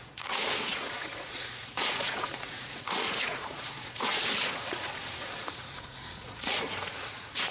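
Lumps of sand-cement crumbled by hand and falling into a metal bowl holding water, heard as seven separate gritty crunching bursts, each tailing off quickly.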